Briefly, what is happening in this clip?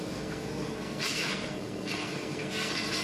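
Bengal kittens scuffling about on a wooden tabletop.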